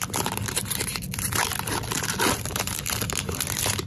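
Foil wrapper of a 2021 Diamond Kings baseball card pack being torn open and crinkled by hand, a dense run of crackling, rustling rips that stops about four seconds in.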